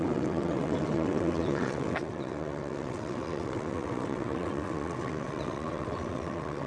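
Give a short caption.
Steady rumble of a distant approaching CSX freight train's diesel locomotives.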